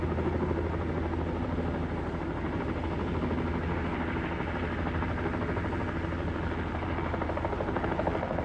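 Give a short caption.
Helicopter running with a steady rotor and turbine noise.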